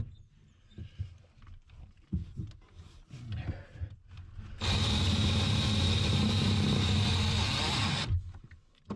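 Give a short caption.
Cordless drill running in repeated bursts at a steady pitch as the new RV water pump is fastened to a wooden mounting board. Several short bursts come first.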